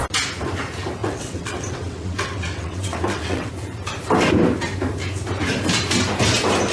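Scattered light knocks and clicks of a large dog moving at the top of a wooden staircase while carrying a pillow in its mouth. One louder thump comes about four and a half seconds in.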